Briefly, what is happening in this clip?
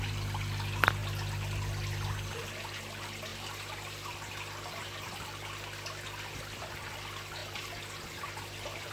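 Water trickling and splashing into a raised koi pond from the filter's small return pipes, a steady watery patter.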